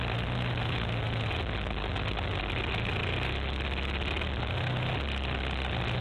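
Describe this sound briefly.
Suzuki QuadSport Z400's single-cylinder four-stroke engine running under load as the quad is ridden through sand, its note rising and falling with the throttle, under a loud rush of wind across the microphone.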